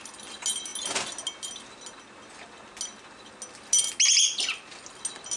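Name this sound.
cowbell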